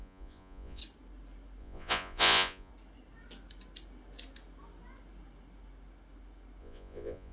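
Small metal clicks and taps of a screwdriver and screws being handled, with a short louder clatter about one and a half seconds in, followed by a quick run of light clicks.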